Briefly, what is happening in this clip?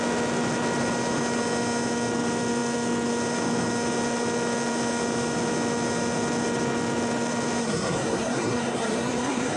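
Propeller motor of a small aircraft, heard onboard, running at a steady pitch.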